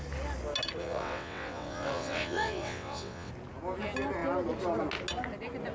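Steel pétanque boules clinking against each other: one sharp clink about half a second in and two quick clinks near the end, over faint voices in the background.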